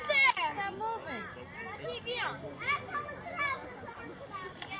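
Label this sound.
children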